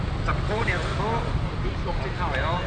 Walking in the traditional market, vendors peddling, traffic sound, Brake sound, Binaural recordings, Sony PCM D100+ Soundman OKM II
Taichung City, Dongshi District, 本街244號